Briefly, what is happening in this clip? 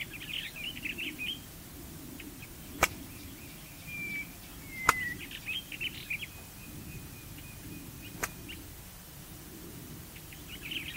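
Spotted doves cooing.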